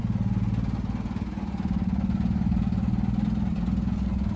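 Flatbed tow truck's engine idling steadily, a low even hum with a fast pulse that grows slightly louder about two seconds in.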